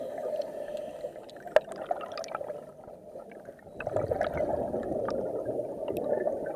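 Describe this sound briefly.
Underwater rushing and gurgling of bubble-laden water in a strong current, swelling and easing in surges, with a few sharp clicks.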